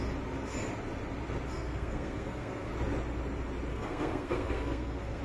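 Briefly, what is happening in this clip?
MTR M-Train running through a tunnel, heard inside the car.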